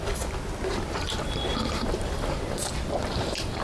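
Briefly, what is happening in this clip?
Two people chewing and making mouth sounds as they eat rice, chicken and fried fish by hand, with many short, irregular clicks and smacks.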